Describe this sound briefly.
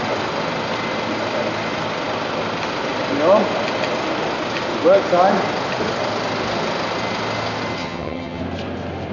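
Steady noise of a parked minibus idling.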